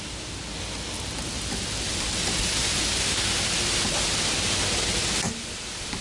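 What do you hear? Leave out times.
Air hissing out of a punctured tubeless car tyre around a screw being turned out of the tread with pliers.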